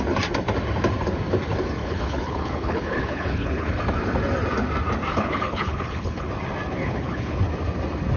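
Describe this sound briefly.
Diesel truck engine running with a steady low rumble.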